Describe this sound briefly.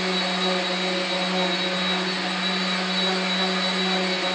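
Small corded electric orbital buffer running steadily on a plastic lens, a hum with a high whine.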